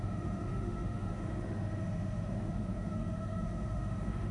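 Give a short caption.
Helicopter in flight heard from inside the cabin: a loud, steady rumble with several constant high whining tones over it.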